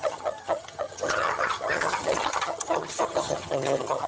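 Bangkok game chickens clucking at feed in a quick, even run of short calls, about four or five a second, with one louder, higher call between one and two seconds in. Sharp taps of beaks pecking grain are heard throughout.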